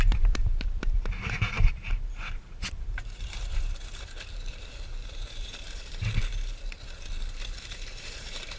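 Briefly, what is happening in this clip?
Wheels of a downhill board rolling and scraping over a loose dirt trail, with sharp knocks and clicks as it runs over bumps, under a low rumble of wind on the microphone.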